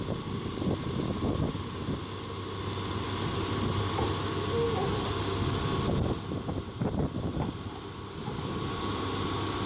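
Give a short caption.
Hydraulic crawler excavator's diesel engine running under load with a steady hydraulic whine, while its steel tracks and bucket clank and knock against the trailer ramps and deck as it struggles up onto a lowboy trailer.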